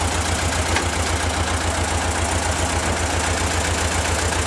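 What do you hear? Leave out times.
Tractor engine running steadily with an even low throb while it powers a hydraulic log splitter.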